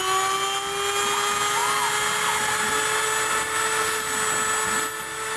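Rotary-tool spindle of a homemade CNC router running at high speed, its engraving bit milling the copper of a circuit board. It is a steady high whine whose pitch creeps slightly upward; it starts abruptly just after the opening and cuts off sharply shortly before the end.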